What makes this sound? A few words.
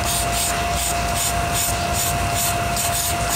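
pencil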